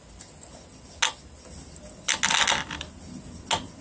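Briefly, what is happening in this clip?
Small toy loudspeaker being overdriven until its voice coil burns out.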